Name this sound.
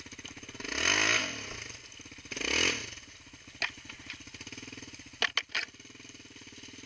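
ATV engine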